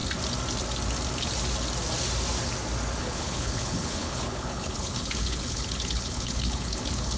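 Water running steadily with small splashes and drips as a dog is being bathed.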